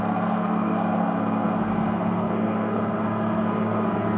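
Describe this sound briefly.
Diesel engine of heavy road-building equipment running at a steady speed: an even, unchanging drone with a strong low hum.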